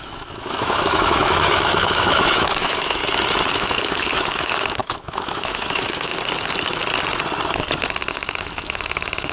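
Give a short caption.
Rokenbok toy monorail car running along its plastic track, its small motor and gears whirring with a fast, dense rattle, heard close up from on board. The noise dips briefly several times.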